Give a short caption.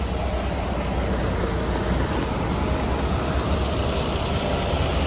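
Diesel buses running and moving through.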